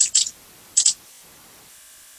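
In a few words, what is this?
computer mouse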